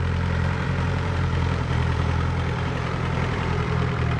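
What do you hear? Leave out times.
Farm tractor engine starting up and running steadily, its engine speed shifting a few times as the tractor is driven and its front forks move a load.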